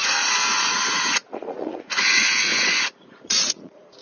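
Small brushless outrunner motor driving a homemade gear pump, whining in two runs of about a second and a half and about a second, its pitch stepping up early in the first run; two short rushing bursts follow near the end.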